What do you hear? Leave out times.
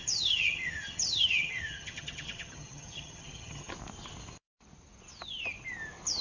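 Northern cardinal singing.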